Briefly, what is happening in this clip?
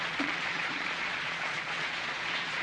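Audience applauding, steady and dense.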